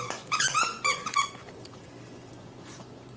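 Squeaky plush dog toy squeaked several times in quick succession, short high sharp squeaks with clicks, all in the first half.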